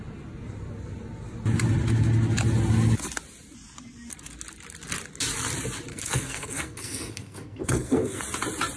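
A low steady hum that grows louder about one and a half seconds in and cuts off abruptly a second and a half later. It is followed by thin plastic grocery bags rustling and crinkling as groceries are handled and taken out of them.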